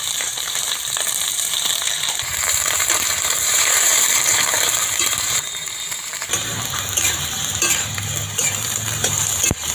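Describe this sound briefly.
Quartered ivy gourd (kundri) pieces sizzling in hot oil in a metal wok.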